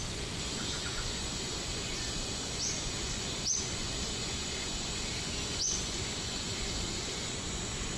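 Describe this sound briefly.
Natural woodland ambience: a steady high insect drone.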